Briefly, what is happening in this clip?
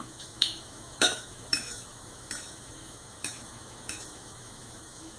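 Metal fork tapping and scraping on a plate while scrambled eggs are cut and scooped up.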